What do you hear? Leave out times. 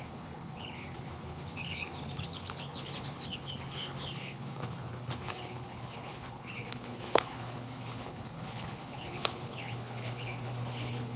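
Small birds chirping over a steady low hum.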